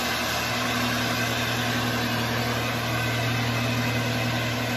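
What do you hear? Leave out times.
A heavy red cargo truck's engine running steadily as it drives slowly past on a mountain road, with a bus and other traffic behind it.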